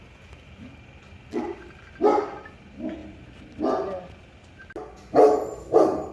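A dog barking repeatedly, about eight short barks, the last three the loudest and closest together.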